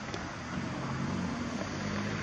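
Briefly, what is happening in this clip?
Steady city street traffic noise.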